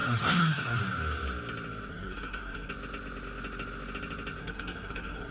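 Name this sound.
RC car engine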